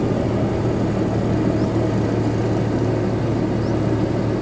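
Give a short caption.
A sand boat's engine running steadily while the boat is under way.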